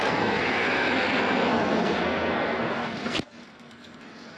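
A vehicle passing close by on the road: a steady rush of tyre and engine noise that cuts off abruptly with a click about three and a half seconds in.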